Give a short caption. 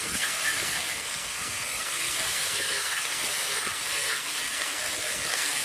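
Handheld power grinder with a sanding drum running against wood.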